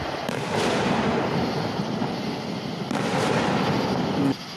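Aerial firework shells bursting: two sharp bangs about two and a half seconds apart, with a continuous noisy wash of sound between them that drops away near the end.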